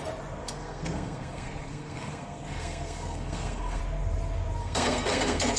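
Metal cookware clattering and scraping as an aluminium kadhai is handled on a gas stove, loud and busy in the last second after a few light clicks.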